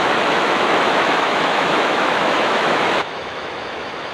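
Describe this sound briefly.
Rushing white water of a rocky river's rapids, a loud steady rush.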